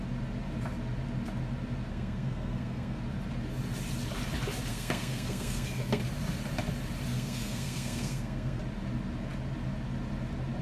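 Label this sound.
wok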